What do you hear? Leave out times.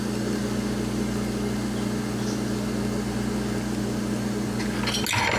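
Steady low hum.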